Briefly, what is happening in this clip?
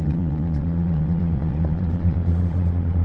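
VW Touareg's V10 TDI diesel and road noise heard from inside the cabin while driving.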